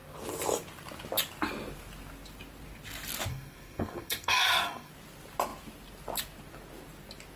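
Soft mouth sounds of drinking and swallowing: scattered small gulps and lip smacks, with one breathy exhale about four seconds in.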